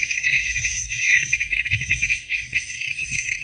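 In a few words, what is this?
insects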